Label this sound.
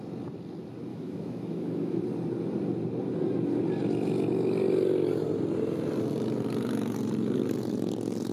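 engine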